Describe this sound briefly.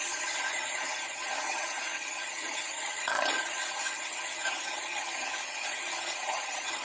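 Kitchen tap running into a stainless steel sink while a plastic hair brush is rinsed and rubbed under the stream.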